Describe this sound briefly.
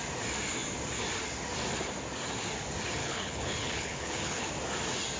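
Class 390 Pendolino electric train passing through the station at speed without stopping.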